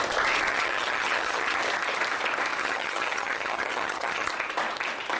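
Audience applauding, the clapping breaking out all at once and holding steady.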